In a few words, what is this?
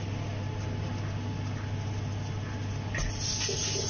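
dough rolling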